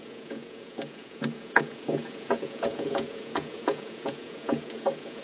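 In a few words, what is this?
barn owl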